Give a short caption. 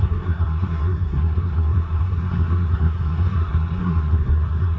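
Steady loud rumble inside the cockpit of a Eurofighter Typhoon in low-level flight: jet engine and airflow noise.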